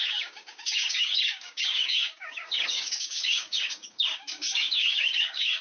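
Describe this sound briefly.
A flock of budgerigars chattering, warbling and squawking, dense and unbroken, with short sharp clicks and wing flaps now and then.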